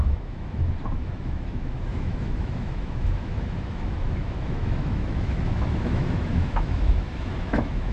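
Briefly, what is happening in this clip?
Sea waves washing on the shore with wind buffeting the microphone.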